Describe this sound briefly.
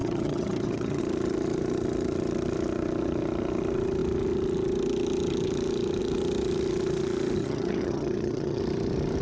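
Small minibike engine running steadily while riding at speed, with wind noise over the microphone.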